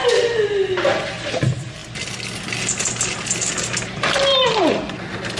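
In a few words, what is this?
chocolate chips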